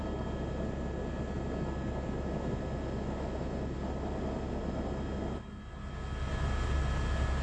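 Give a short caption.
Helicopter turbine engine and rotor running steadily in cruise flight, heard inside the cabin: a heavy low drone with a steady high whine on top.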